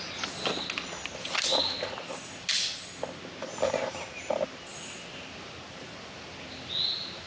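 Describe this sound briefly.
A 9mm pistol being reloaded, with a few sharp clicks as it is handled, while birds chirp.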